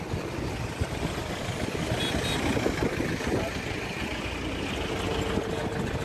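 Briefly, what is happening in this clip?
Traffic on a highway with passing vehicles and indistinct voices.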